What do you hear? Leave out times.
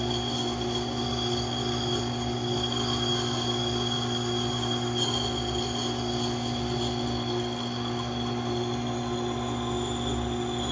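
Steady hum of a Tormek T8 wet sharpening machine running while a hatchet edge is ground on its turning stone.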